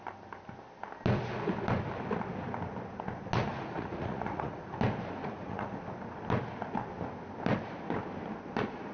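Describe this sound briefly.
Aerial fireworks shells bursting at a distance.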